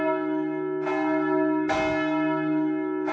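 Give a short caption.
Plenum of Saint-Nicolas church's swinging bronze bells, rung all together and heard close up inside the belfry. The strokes of the different bells overlap in a continuous tumble.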